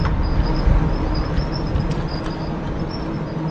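Steady rumble of wind on the microphone and tyres rolling over paving as a cargo e-bike rides along, with faint high insect chirps over it. The sound cuts out abruptly near the end.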